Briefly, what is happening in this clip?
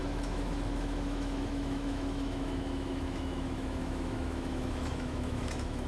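Scania CN280UB city bus under way, heard from inside the passenger cabin: a steady engine and drivetrain drone with road noise.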